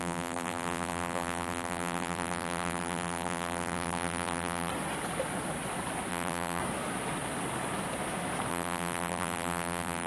白鮑溪, Shoufeng Township - Streams of sound
Streams of sound, Very hot weather
Zoom H2n MS+XY
Hualien County, Taiwan, 28 August